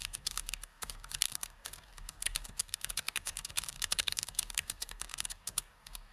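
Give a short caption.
Fast, continuous typing on a computer keyboard with low-profile chiclet keys: a dense, irregular run of key clicks.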